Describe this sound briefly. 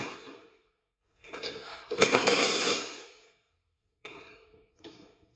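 Cordless impact driver with a deep well socket running on a mower deck's blade-spindle pulley nuts in bursts.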